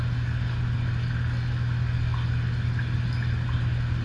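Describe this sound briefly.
A steady low hum with a light hiss above it, unchanging, like a fan or ventilation unit running.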